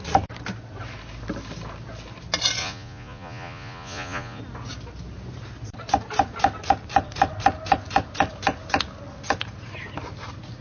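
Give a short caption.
Hands sloshing and rubbing cabbage and cucumbers in a basin of water, with steady splashing.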